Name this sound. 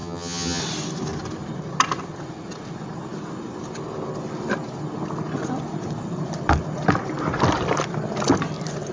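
scrub brush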